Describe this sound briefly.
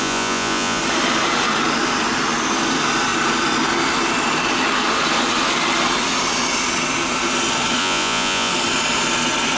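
Xiaomi Roborock S5 robot vacuum running while it is driven by remote control: a steady whir with whining tones that swell and ease as it moves.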